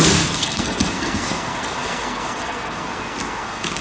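Grapplers in gis landing on foam floor mats: a loud thud at the start as one drops to sit for a guard pull, then a few lighter thumps and scuffs of bodies and feet on the mat.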